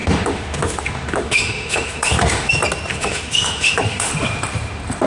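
Celluloid-free plastic table tennis ball clicking sharply and irregularly off bats and table during play, with short high squeaks from players' shoes on the sports floor in the middle of the stretch.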